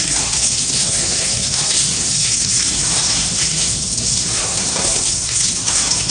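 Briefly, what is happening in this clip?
Steady hiss of water falling and running in a tunnel, with faint scattered drips.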